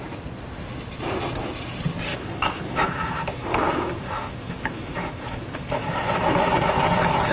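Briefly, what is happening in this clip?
Mostly near silence with a few faint clicks.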